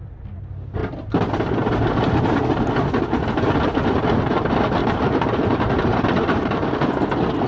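Snow plow blade on a pickup truck scraping and pushing snow across the pavement as the truck drives forward, over the low running of the truck's engine. The scraping starts suddenly about half a second in and stays loud and steady.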